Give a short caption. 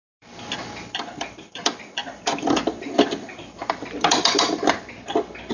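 Antique c.1876 HAC Vienna wall clock movement ticking steadily as its pendulum swings, with two louder handling noises along the way.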